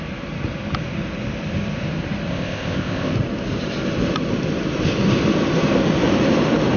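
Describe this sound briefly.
SJ Intercity passenger train rolling through a level crossing, its carriage wheels clicking over the rail joints.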